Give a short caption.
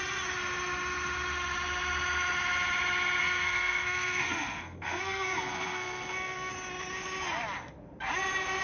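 Electric drive motor and gearbox of a radio-controlled tracked model truck whining steadily as it drives, the pitch bending slightly as the speed changes.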